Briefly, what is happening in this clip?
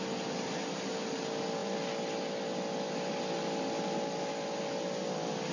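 Running cereal extrusion production line machinery: a loud, steady rushing noise with several even humming tones, unchanging throughout.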